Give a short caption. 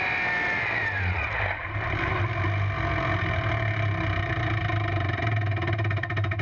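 1450 hp supercharged alcohol drag-boat engine coming off throttle.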